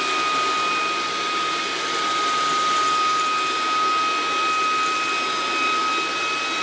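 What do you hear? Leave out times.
Shark WandVac cordless handheld vacuum switching on.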